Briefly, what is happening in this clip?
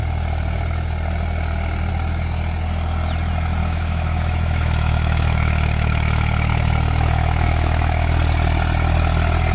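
Eicher tractor's diesel engine running steadily under load as it pulls a tillage implement through a wet, muddy field.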